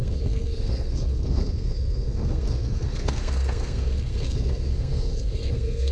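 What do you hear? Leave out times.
Steady low rumble of wind buffeting the microphone of a camera on a bike riding along a gravel track, with scattered small ticks and rattles over it.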